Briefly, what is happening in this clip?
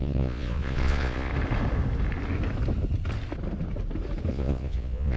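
Wind buffeting the camera microphone and knobby tyres rolling fast over a dirt trail during a mountain bike descent on a Norco Range, with occasional thumps and rattles as the bike hits bumps and landings.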